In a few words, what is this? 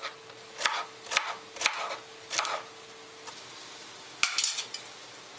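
knife chopping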